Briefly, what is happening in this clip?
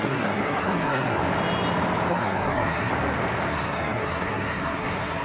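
Steady rain falling on wet paving, mixed with the low hum of diesel coach engines running.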